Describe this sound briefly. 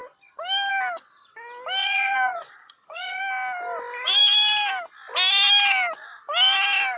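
A cat meowing over and over.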